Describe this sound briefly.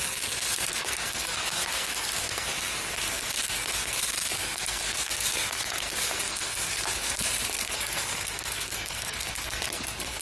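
Food sizzling in a blackened pan over a wood fire, with many sharp knocks and scrapes of a knife and a metal spoon as chopped greens go into the pan and are stirred.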